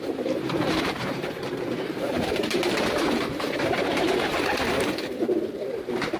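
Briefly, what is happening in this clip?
A loft full of domestic pigeons cooing, a continuous low burbling from many birds, with a few sharp clicks scattered through it.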